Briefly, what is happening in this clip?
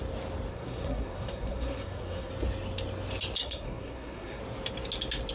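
Wheel pizza cutter rolling through a baked pizza crust and scraping on a metal pizza tray.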